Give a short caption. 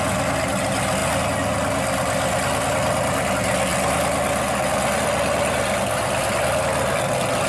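Pontiac GTO muscle car on drag slicks, its engine idling steadily as the car creeps slowly forward.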